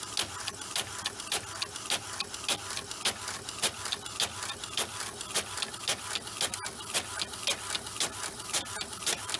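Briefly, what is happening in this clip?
Printer printing pages.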